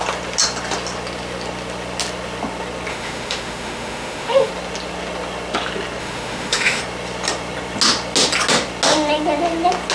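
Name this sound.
plastic egg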